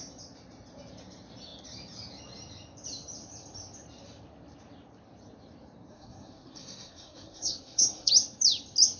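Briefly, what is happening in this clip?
Caged songbird known as a 'siete vestidos' singing in three long phrases.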